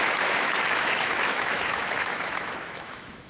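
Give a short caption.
Applause from a crowd.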